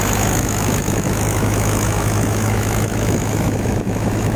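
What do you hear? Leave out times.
Mahindra 585 DI tractor's diesel engine running steadily under load as it hauls a heavily loaded sugarcane trolley at road speed, heard from alongside with road noise.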